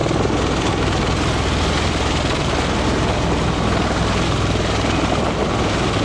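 Bell Boeing V-22 Osprey tiltrotor lifting off vertically with its proprotors tilted up in helicopter mode. Its two Rolls-Royce AE 1107C turboshafts run at takeoff power, giving a steady, rapid rotor beat over a wide rush of noise.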